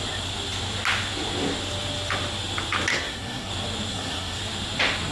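About five sharp clicks and knocks of a compression-tester hose and hand tools being handled at the spark-plug wells of a bare engine, over a steady room hum.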